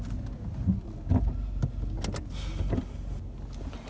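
Seat Ibiza's 1.4 16-valve petrol engine running at low revs, heard from inside the cabin as a steady low hum, with a few light clicks and knocks.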